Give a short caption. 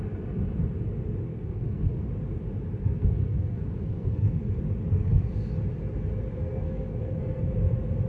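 Steady low rumble of a car driving on a wet, slushy road, heard from inside the cabin, with a few swells of hiss.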